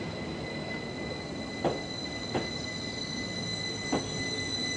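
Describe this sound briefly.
Electric multiple unit running slowly along the platform.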